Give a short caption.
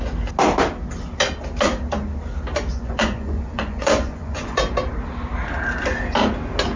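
Irregular clicks and clinks of small tools and metal parts being handled during work on a motorcycle's handlebar area.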